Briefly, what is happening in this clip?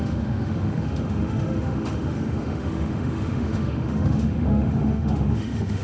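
Alstom Citadis Dualis tram-train running at speed, heard from inside the passenger cabin: a steady rumble of wheels on rail.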